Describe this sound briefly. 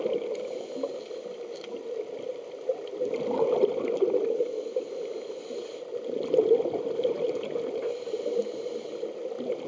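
Muffled underwater noise of scuba breathing through a regulator.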